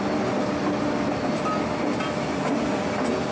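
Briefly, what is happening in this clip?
Heavy diesel machinery running steadily at constant speed, an even hum with a steady low tone. Light metallic clicks are scattered through it.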